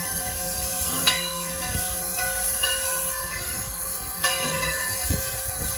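Antique steam locomotive standing with a steady hiss of escaping steam, its bell struck a few times, each stroke ringing on.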